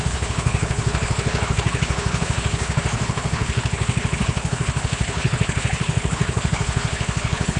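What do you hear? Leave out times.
Small boat engine running steadily under way, a fast, even low thudding, with the hiss and splash of water rushing past the hull.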